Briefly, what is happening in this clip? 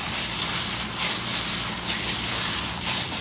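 Raw spiced beef mince being kneaded by hand in plastic gloves: wet squishing of the meat and crinkling of the plastic gloves, in irregular squeezes.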